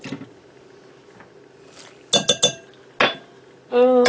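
Metal measuring spoons on a ring clinking against each other and the glass mixing bowl: a quick run of four sharp clinks about halfway through and one more a little later. A short hummed voice sound near the end.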